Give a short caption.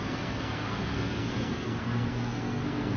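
Road traffic: motor vehicle engines passing and idling, the sound swelling and fading several times over a steady rumble.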